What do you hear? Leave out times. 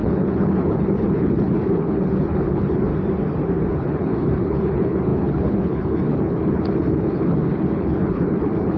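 Inside a Z 50000 (Bombardier Francilien) electric multiple unit running between stations: a steady low rumble of the train under way.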